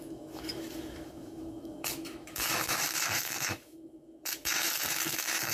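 Arc welding a steel three-piece door hinge with a stick electrode. A quick strike of the arc comes about one and a half seconds in, then two runs of crackling arc of about a second each, with a short break between them.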